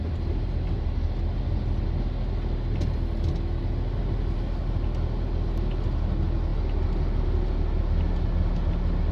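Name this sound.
diesel engine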